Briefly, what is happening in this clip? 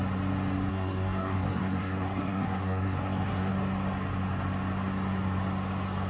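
Diesel engine of a long-reach excavator running under working load while it dredges, a steady drone whose pitch and loudness shift a little as the boom digs and swings.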